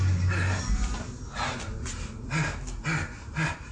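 Hard breathing from exercise: a string of short, forceful exhales, about one every half second to second, from a person working through squats and skipping side kicks.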